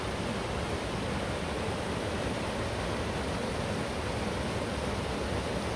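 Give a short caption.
Steady rush of running and falling water from the canyon stream and Ilıca Waterfall.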